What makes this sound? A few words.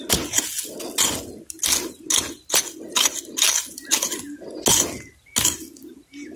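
digging tool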